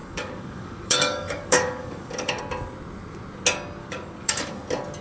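Steel spanners clinking on a bolt and its lock nut as the nut is tightened: a scattered series of sharp metallic clinks, each ringing briefly.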